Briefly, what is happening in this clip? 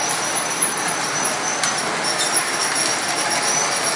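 Large-scale model train, a small 0-4-0 locomotive pulling nine cars, running steadily around a tight circle of track: continuous rolling rumble of wheels on rail with an intermittent high-pitched squeal.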